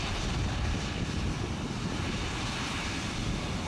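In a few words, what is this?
airplane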